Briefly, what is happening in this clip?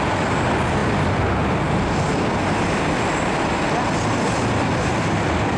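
Steady, loud roar of a Boeing 747-400's four jet engines as the airliner moves along the runway for takeoff.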